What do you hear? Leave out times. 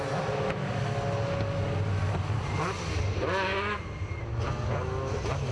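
Several National Hotrod race car engines revving as the cars pass close by one after another, their pitch rising and falling.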